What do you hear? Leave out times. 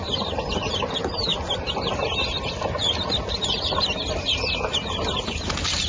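A group of young chicks peeping, many short, high, falling peeps overlapping in a steady chorus.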